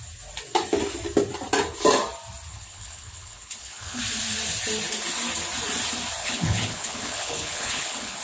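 A few sharp metal clinks of utensils against a pan. About four seconds in, a loud, steady sizzle starts as chicken pieces go into hot masala in a kadai on a gas stove, frying while they are stirred.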